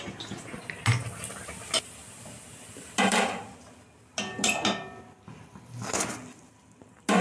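Steel ladle and slotted spoon knocking and scraping against a batter bowl and an iron kadhai: a string of separate clinks and clanks about a second apart, one ringing briefly, the loudest near the end.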